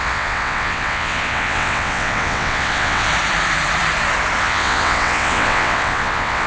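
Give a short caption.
Road traffic on a wet road: a steady hiss of tyres on rain-soaked asphalt, swelling and easing as cars go by.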